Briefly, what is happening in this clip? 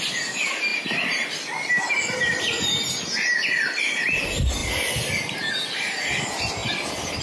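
Many small birds chirping and singing, short calls and trills overlapping throughout.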